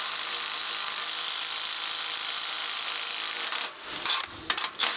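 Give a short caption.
Milwaukee 3/8-inch right-angle impact wrench hammering at bolts torqued to about 160 ft-lb and breaking them loose, near its rated limit.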